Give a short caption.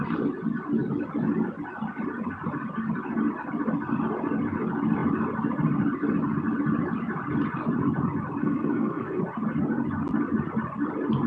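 A steady mechanical hum, unchanging throughout.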